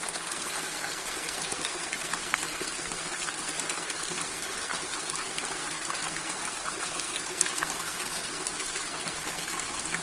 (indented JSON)
{
  "title": "R. da Sra. da Estrela, Portugal - Caminhada PreAmp S4",
  "date": "2020-07-22 17:10:00",
  "description": "Tascam DR-05 - PreAmp - Projeto Abraça a Escola",
  "latitude": "40.25",
  "longitude": "-7.48",
  "altitude": "419",
  "timezone": "Europe/Lisbon"
}